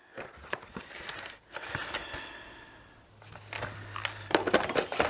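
A cardboard retail box and its plastic packaging being handled: rustling and crinkling with scattered clicks and taps, busiest about four and a half seconds in.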